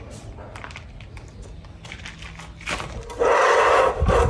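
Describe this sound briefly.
Manual rail tile cutter working on glazed tiles. The cutting wheel scrapes along the tile surface in several short strokes, mixed with knocks and clacks of tiles and the cutter handle against the wooden base, and a tile snaps along its score line.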